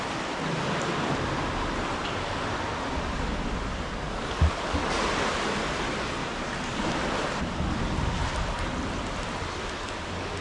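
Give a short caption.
Sea swell washing and lapping around a sea kayak and against the rock walls of a sea cave, a steady wash of water.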